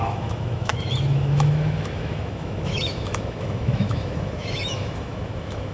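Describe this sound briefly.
Australian brush-turkey pecking at seed-strewn ground, its beak striking in many short sharp clicks, while small birds chirp briefly several times.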